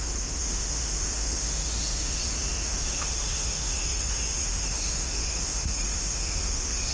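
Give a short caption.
Chorus of cicadas shrilling steadily.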